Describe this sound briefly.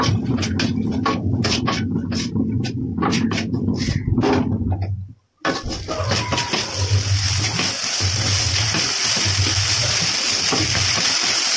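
Wooden spatula scraping and clicking against a brass kadhai as egg fried rice is stirred and tossed, many quick knocks.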